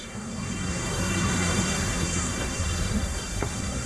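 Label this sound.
motorcycle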